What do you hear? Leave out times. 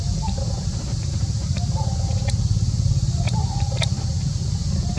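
Outdoor ambience: a steady high hiss and a low rumble.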